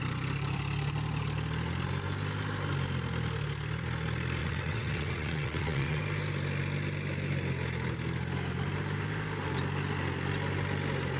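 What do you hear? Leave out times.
Tractor engine running steadily under load while ploughing a field, its pitch shifting a little as the load changes.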